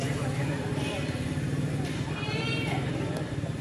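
A performer's voice on stage, rising into a raised, drawn-out call a little past halfway, over a steady low hum.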